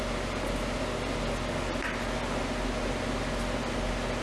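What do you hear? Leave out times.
A steady low background hum, like a fan or electrical drone.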